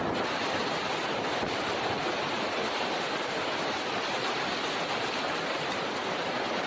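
Storm-force wind and driving rain, a loud, steady rushing noise with no let-up.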